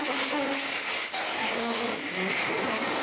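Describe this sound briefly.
Compressed air hissing from a blowgun fed at 90 PSI, forced between a snowblower handlebar and its foam hand grip to swell the grip loose for removal.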